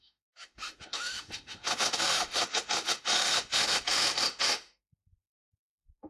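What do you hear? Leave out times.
Cordless power driver with a long bit driving a screw into the roof edge.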